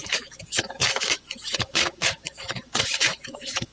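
A deck of tarot cards being shuffled by hand: quick, irregular soft clicks and pattering.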